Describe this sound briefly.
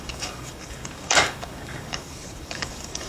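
Scattered metallic clicks and taps of hand tools and bolts as a motorcycle's sprocket cover is fitted back on and its bolts are started by hand.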